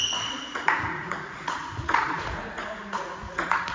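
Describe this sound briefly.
Table tennis rally.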